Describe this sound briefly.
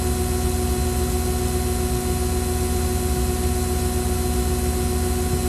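Steady electrical hum with several held tones over an even hiss, unchanging throughout, with no programme sound.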